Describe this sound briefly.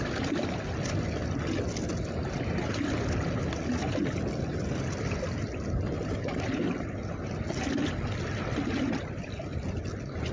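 Choppy lake water lapping and slapping against the hull of a bass boat, with a steady rush of wind.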